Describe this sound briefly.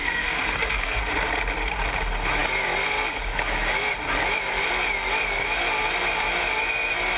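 Dirt late model race car's V8 engine heard from inside the cockpit, running loud and steady with its pitch rising and falling as the car goes around the dirt track.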